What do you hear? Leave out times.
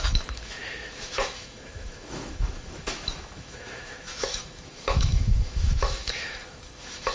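Chef's knife slicing through tomatoes on a wooden cutting board: a series of irregular knocks as the blade meets the board.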